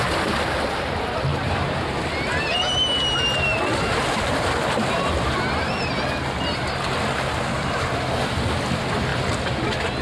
sainte croix, cavern, sea waves, beach
Close to the sea at a small avern on a hot and mellow windy summer day. The sounds of the waves and the visitors of the nearby beach.
international sound ambiences and topographic field recordings